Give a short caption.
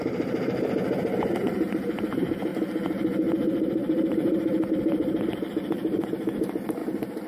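Boat engine running, heard underwater.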